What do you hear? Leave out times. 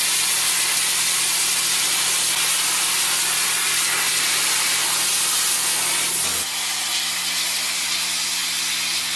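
Pressure-washer spray hissing.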